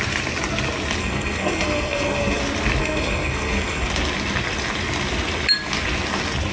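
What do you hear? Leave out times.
Chicken and vegetables sizzling in a frying pan as they are turned with a spatula.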